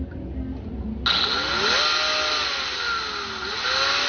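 Handheld angle grinder switched on about a second in: its motor whines up to speed with a loud rushing hiss. The pitch sags as the disc bears into the metal in the vise, then picks back up.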